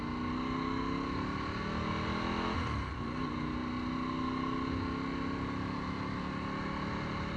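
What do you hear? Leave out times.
Ducati 748's V-twin engine pulling as the motorcycle accelerates.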